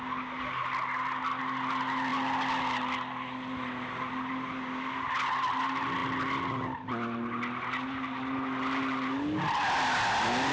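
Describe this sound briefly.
BMW E36 drifting: its engine is held high in the revs while the spinning tyres squeal without a break.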